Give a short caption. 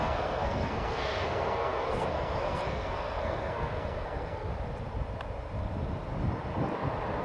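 Jet engine roar of an Airbus A318-111 rolling out on the runway just after touchdown.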